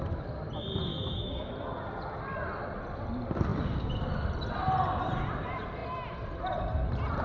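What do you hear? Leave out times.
Players' voices calling and talking in a large gym hall, with sharp smacks of a volleyball being struck.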